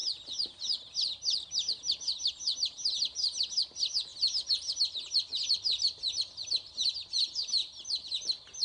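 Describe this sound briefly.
A brood of chicks peeping without pause, many short, high, downward-falling cheeps overlapping.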